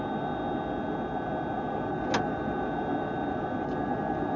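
Cockpit background noise of a DC-9 airliner on approach: a steady rush of air and engine noise with a few faint steady high tones over it. One sharp click about two seconds in.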